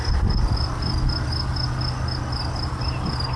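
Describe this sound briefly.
Outdoor ambience in a grassy field.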